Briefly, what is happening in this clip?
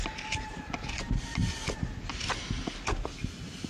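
A hoof knife pares and scrapes the sole of a horse's overgrown, laminitic hoof in short, irregular strokes. Later come two runs of quick, even back-and-forth strokes of a steel hoof rasp filing the hoof.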